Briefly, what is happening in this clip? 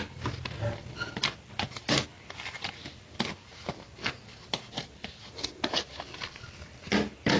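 Hand kneading whole-wheat atta dough in a bowl: irregular squishing and tearing of the sticky dough.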